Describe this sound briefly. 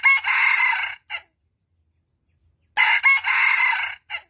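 Red junglefowl rooster crowing again and again.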